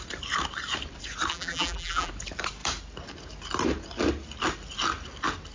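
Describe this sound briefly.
Hard ice being bitten and chewed.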